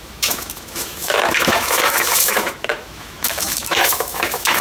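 Strands of plastic bead necklaces clattering and clicking together as they are pulled on over a head, in irregular bursts.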